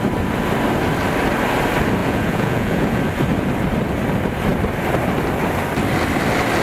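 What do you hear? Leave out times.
Wind buffeting the microphone of a helmet-mounted action camera on a moving motorcycle: a loud, rough rush, with the bike's engine and road noise underneath.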